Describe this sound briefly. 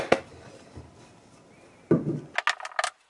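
Cordless drill boring dowel holes through the steel guide of a dowelling jig into a 2x6 board.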